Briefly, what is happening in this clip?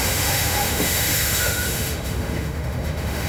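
Class 37 diesel locomotive's English Electric V12 engine running as it passes, with its wheels rolling on the rails, easing off slightly as it draws away.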